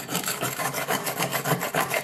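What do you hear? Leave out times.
Metal scraper grinding thick rust crust off a rusty Austrian M17 trench knife blade by hand.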